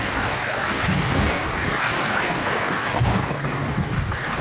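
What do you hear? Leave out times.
Water rushing and splashing along the hull of a small lapstrake sailing dinghy under way, with gusts of wind buffeting the microphone several times.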